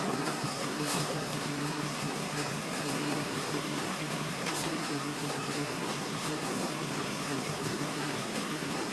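Komori LS 529+C sheetfed offset press and its equipment giving a steady mechanical whir with a low hum, with one small click about four and a half seconds in.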